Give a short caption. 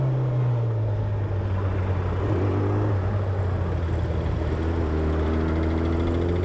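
Suzuki Hayabusa's inline-four engine running under the rider in city traffic.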